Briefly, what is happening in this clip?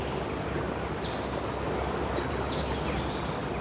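Outdoor riverbank ambience: a steady rushing noise with small birds chirping now and then.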